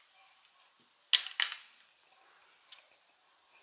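Two sharp clacks of hard objects on a craps table, about a quarter-second apart, with a faint tick a little later.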